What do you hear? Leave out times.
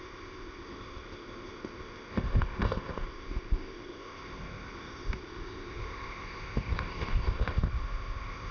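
Parasail tow boat's engine running under load. Its note steps up and down several times as the throttle is eased and opened again, over a rush of wind and hull noise, with a few sharp knocks.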